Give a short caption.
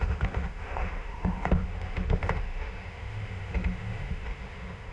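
Wind buffeting the action camera's microphone in flight under a tandem paraglider, an uneven low rumble that swells and fades.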